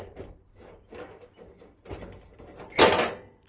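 Metal tools scraping and clicking against the sheet-metal cowl of a 1967-72 Chevy truck as a retaining clip is pried off a wiper transmission arm, with a louder clunk about two and a half seconds in as the arm comes free.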